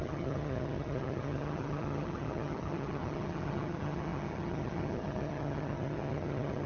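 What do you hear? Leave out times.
Steady drone of a ship's engine-room machinery: a low hum with a few steady tones over even noise, holding the same level throughout.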